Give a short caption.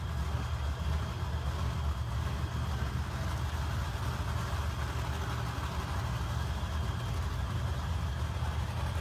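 A large engine idling steadily, a deep even rumble.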